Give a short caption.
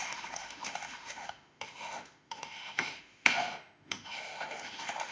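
A metal spoon stirs sugar into thick green-mango pulp in a kadhai, scraping and clinking against the pan in spells with short pauses.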